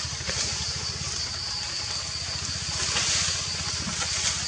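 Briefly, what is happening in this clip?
Outdoor forest ambience: a steady high-pitched hiss over a low rumble.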